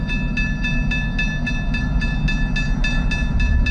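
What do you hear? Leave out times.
Diesel freight train rumbling.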